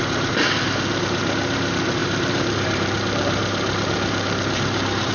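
1988 Honda Civic's 1.5-litre four-cylinder engine idling steadily, while a failing igniter limits the ignition coil's current. A single short click about half a second in.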